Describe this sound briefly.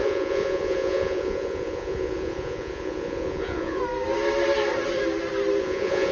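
Steam locomotive Engine 190's chime whistle sounding one long blast of several notes together over a hiss of steam.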